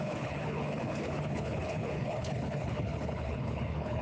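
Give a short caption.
Tractor engine running steadily while towing a pumpkin harvester.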